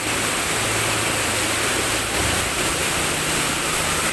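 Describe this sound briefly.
Water rushing steadily as it spills over the concrete edge of a shallow pool.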